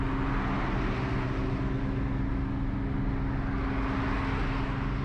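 VR6-swapped Mk3 Volkswagen Golf cruising at steady motorway speed, heard from inside the cabin: a steady engine drone under tyre and wind noise. The road noise swells about four seconds in as another car draws alongside.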